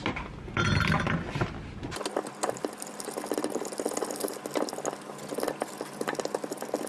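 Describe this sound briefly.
Wooden spoon knocking against a glass mug.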